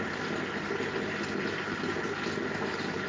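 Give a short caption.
Aquarium air stones bubbling steadily: a continuous rush of air bubbles rising through the water and breaking at the surface.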